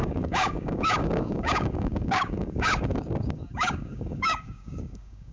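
A dog barking repeatedly as it runs its laps, about two barks a second, stopping about four seconds in.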